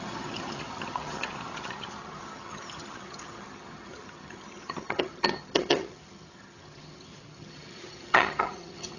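Light clinks and knocks of a drinking glass against the metal and plastic of a home espresso machine as the glass used for preheating is handled. There is a cluster of short clinks about four and a half to five and a half seconds in, then one sharper clink near the end.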